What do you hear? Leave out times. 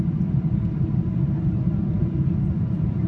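Steady low drone of a Boeing 777-300ER in flight, heard inside the cabin at a window seat over the wing: the GE90 engines and the air rushing past the fuselage make an even, unbroken rumble with a faint steady hum on top.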